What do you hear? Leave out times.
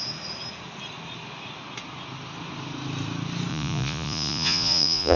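Street traffic.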